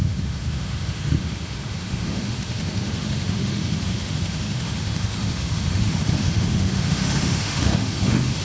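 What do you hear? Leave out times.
Several motorcycle engines, mostly big cruiser motorcycles and a sidecar outfit, running at low speed as they pull away and ride past one after another: a dense, steady low engine rumble.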